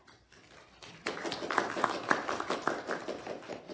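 A small group of people clapping, starting about half a second in and dying away near the end.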